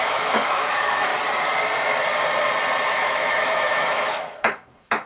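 Handheld hairdryer blowing steadily, then switched off about four and a half seconds in, its rush of air dying away. A few light knocks follow in the quiet.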